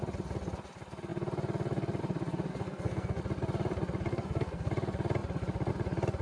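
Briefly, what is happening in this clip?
Motovox minibike's modified Predator 224cc single-cylinder engine running under throttle while riding, its revs rising and falling.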